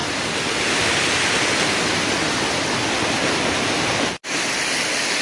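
Glacier-fed mountain stream rushing over rocks, a steady wash of water noise that cuts out for an instant a little before the end and then resumes.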